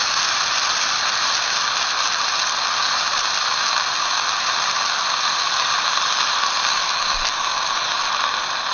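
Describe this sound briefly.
A red pyrotechnic distress hand flare, nine years past its expiry date, burning with a loud, steady hiss.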